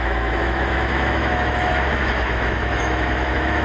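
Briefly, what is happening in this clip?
Caterpillar 299D XHP compact track loader running, its diesel engine a steady low rumble, with whining tones that step up and down in pitch several times as the machine moves and works its lift arm.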